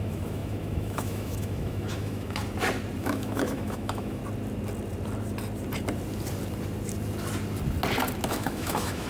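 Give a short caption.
Scattered light clicks and rubbing of gloved hands starting bolts into the car's plastic underbody panel, in small clusters, over a steady low hum.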